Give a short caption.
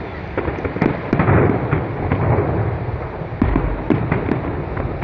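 Fireworks display: aerial shells bursting overhead amid a dense run of sharp crackles and pops.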